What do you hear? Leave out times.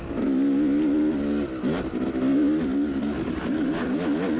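Yamaha YZ250X two-stroke dirt bike engine revving continuously while being ridden. Its pitch rises and falls constantly with the throttle, with a few brief drops in loudness.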